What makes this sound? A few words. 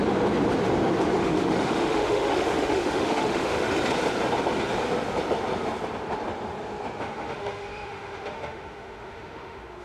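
train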